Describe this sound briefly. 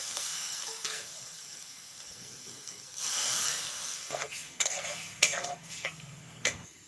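Spiced masala sizzling in an aluminium kadai over a wood fire while a steel spatula stirs and scrapes the pan.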